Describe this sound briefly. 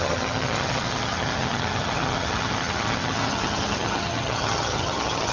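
Case 931 tractor's six-cylinder diesel engine running steadily at a fast idle, its clogged oil-bath air cleaner freshly cleaned and its oil changed to 15W-40, which the owner takes to be why it sounds healthier and quieter.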